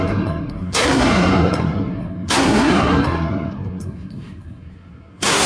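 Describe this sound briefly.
Gunfire from a ported Glock 18C 9 mm pistol with long indoor-range echo.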